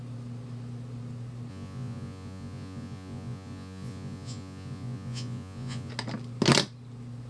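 Handling noise from a camera being moved by hand: scattered clicks and rustles starting about four and a half seconds in, loudest about six and a half seconds in as it brushes against satin fabric. A steady low electrical hum runs underneath.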